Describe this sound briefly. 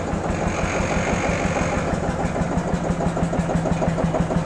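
Lanz Bulldog D6016 tractor's single-cylinder two-stroke hot-bulb engine running after restoration, with a steady rapid thumping beat.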